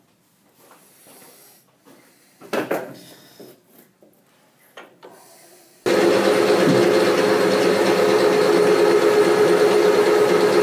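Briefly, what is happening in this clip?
Scattered knocks and taps as a part is dialled in by hand in a lathe's four-jaw chuck with a dial indicator.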